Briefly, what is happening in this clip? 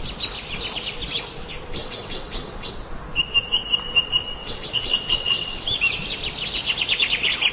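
Songbirds chirping and trilling in a busy chorus.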